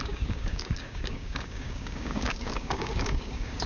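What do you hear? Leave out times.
Mountain bike descending a steep trail: tyres on dirt and rock, with frequent short clicks and rattles from the bike, over a steady rumble of wind on the microphone.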